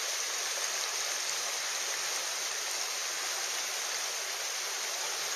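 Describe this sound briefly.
Steady rush of river water running over rocky rapids.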